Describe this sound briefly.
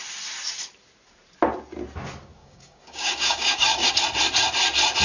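A small high-speed rotary tool with an abrasive wheel whines steadily as it grinds rust off the steel of a cleaver, its pitch dipping briefly a couple of times as it is pressed into the metal.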